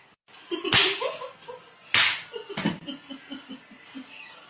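Three sharp open-hand slaps, one about a second in and two close together past the middle, with a short cry after the first and a run of giggling after the last.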